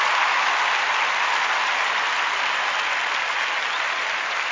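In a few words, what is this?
applause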